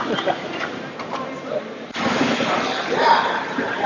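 Indistinct voices and background chatter with no clear words, faint at first, then louder after an abrupt change about two seconds in.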